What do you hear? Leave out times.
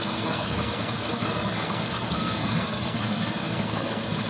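Claas combine harvester running at work in a grain field.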